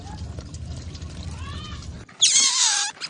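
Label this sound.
otter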